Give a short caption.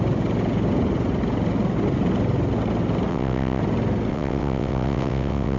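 Rescue helicopter hovering: steady rotor and engine noise with a constant low hum underneath.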